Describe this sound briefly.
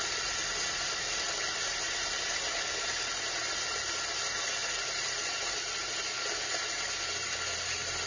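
Electric burr coffee grinder grinding beans at a medium to medium-fine setting: a loud, steady motor whir with the rasp of the burrs.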